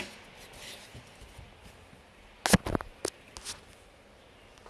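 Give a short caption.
Handling sounds at a rigid heddle loom: soft rubbing of yarn and faint clicks.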